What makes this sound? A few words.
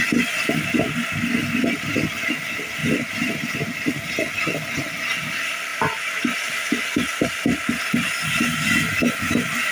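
stirring pot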